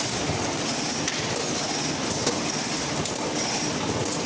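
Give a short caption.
Curioni 2800NT inline carton machine running, its servo-driven stitching section and output stacker making a continuous rapid mechanical clatter. A steady high whine runs through it.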